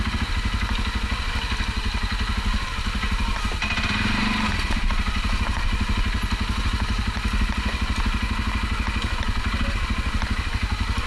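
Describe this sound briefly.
Quad bike engine running at low speed as it crawls over rocky ground.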